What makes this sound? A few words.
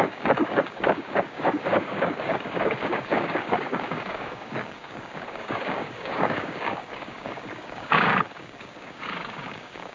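horse hooves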